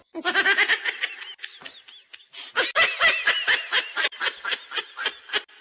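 A woman laughing hard in two long runs of quick, high "ha-ha" bursts, with a short break between them.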